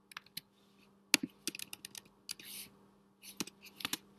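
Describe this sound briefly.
Computer keyboard keystrokes and clicks in short, irregular runs.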